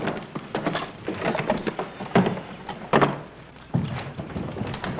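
A run of irregular knocks and wooden thuds, with a few louder ones about two and a half and three seconds in.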